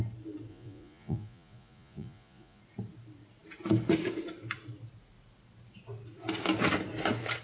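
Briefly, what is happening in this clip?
Thick white school glue pouring from a plastic bottle into a plastic bowl.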